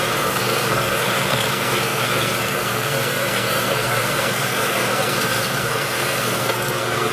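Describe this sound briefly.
Bathroom sink tap running steadily.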